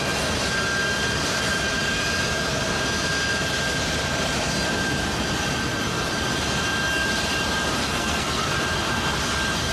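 Jet aircraft engine noise, a steady loud roar with a high whine held over it.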